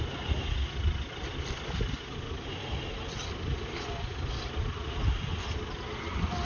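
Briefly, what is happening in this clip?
Wind buffeting the microphone outdoors, an uneven low rumble that rises and falls, with a few faint clicks.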